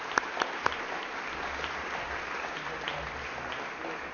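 Audience applauding, with a few sharp, loud claps close to the microphone in the first second over the steady clapping of the room.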